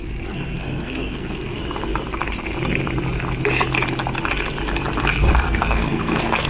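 A pot of chicken feet boiling in water, bubbling steadily. From about two seconds in, a spatula stirs through the feet, adding light clicks and sloshing that grow louder toward the end.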